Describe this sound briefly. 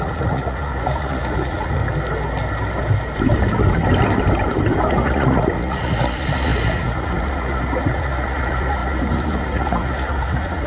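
Scuba diver breathing through a regulator underwater.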